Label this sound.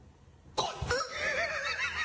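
laughter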